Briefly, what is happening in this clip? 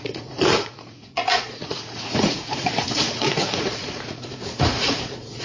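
Cardboard shipping box being opened by hand: flaps pulled back and contents rustling and crinkling, with several sharp knocks.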